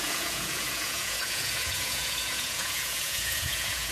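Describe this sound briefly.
Salmon fillets frying in hot olive oil: a steady sizzle.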